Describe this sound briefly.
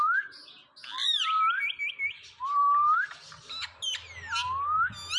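Rose-ringed parakeets (Indian ringnecks) calling.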